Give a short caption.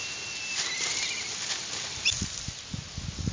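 Hands squishing and pressing wet charcoal-ash paste, wet squelches and soft slaps coming in irregular bursts.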